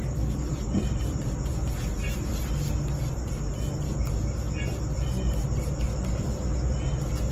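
Crickets chirping in short, repeated chirps every second or two over a steady low hum.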